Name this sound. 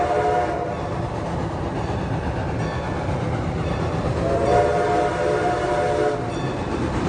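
toy train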